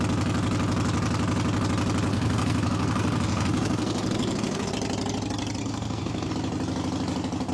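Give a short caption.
Harley-Davidson Sportster's V-twin engine running at idle with a loud rattle, like a freight train, dipping slightly in level a couple of times.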